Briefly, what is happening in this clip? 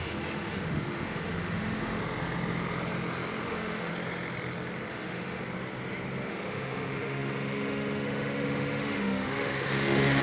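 Road traffic passing on a wet street: car and motorbike engines running, with tyre hiss.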